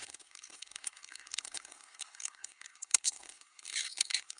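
Small plastic clicks and light rattling of LEGO bricks and plates being handled and pressed together, with one sharper click about three seconds in and a short rustle of pieces near the end.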